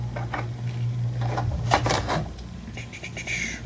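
Small plastic parts being handled and fitted together: a few light clicks and knocks of hard plastic on plastic, with a brief scrape a little after three seconds in.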